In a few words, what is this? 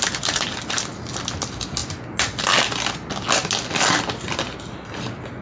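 foil wrapper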